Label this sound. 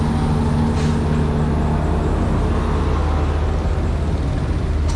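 truck engine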